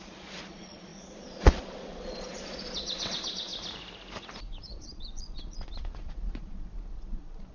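Outdoor forest ambience with a bird calling in a quick high trill, and one sharp click about one and a half seconds in. Just before the midpoint the sound changes to a low steady rumble with scattered clicks and short bird chirps.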